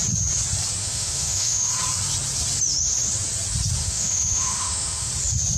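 Outdoor ambience: a steady high-pitched drone that dips and swells every second or two, with short bird calls repeating about every three seconds over a low uneven rumble.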